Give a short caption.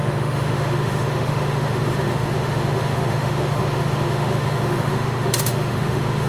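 Steady mechanical hum made of several fixed tones, like a kitchen appliance's fan running.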